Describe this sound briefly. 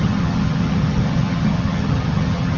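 A steady low machine hum with two low tones, unchanging in pitch and level.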